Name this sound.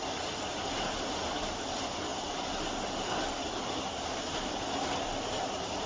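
steam train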